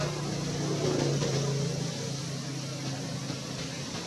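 A motor vehicle's engine running with a steady low hum, loudest in the first two seconds and then easing off a little.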